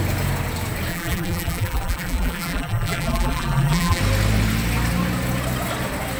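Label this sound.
engine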